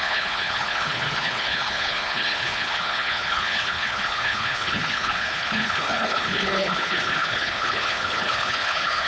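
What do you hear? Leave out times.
HO-scale model diesel locomotives running along the track: a steady mechanical whir of their motors and gears, with the wheels rolling on the rails.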